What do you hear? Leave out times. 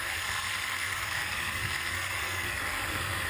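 Loud, steady freefall wind blasting over a helmet or body camera's microphone during a skydive, with the high hiss dulling for brief moments now and then.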